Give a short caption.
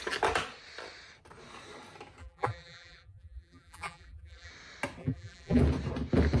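Wall-mounted McKay can crusher being worked: the metal lever clanks and aluminium cans are crushed and knock out of the bottom slot, in several bursts of clattering separated by short pauses.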